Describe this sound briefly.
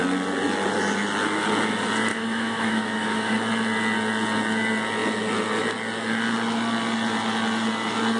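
1971 Johnson 4 hp twin-cylinder two-stroke outboard opened up from idle.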